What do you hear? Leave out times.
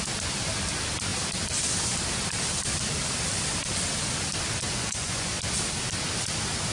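Forest ambience.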